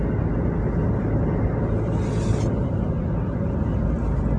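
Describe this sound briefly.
Steady low road and engine noise heard inside a moving car's cabin at highway speed.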